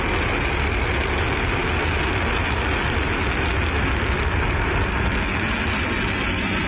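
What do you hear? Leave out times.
Long March rocket engines at liftoff and climb-out, a steady rumbling roar heard from a distance.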